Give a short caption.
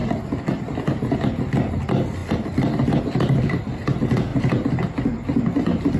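Fork beating eggs in a plastic jug: rapid, irregular clicking and tapping of the tines against the sides of the jug.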